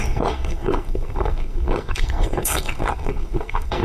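A person chewing a mouthful of bitter leaf and spinach soup with fufu, close to a lapel microphone: irregular wet mouth clicks and smacks, several a second.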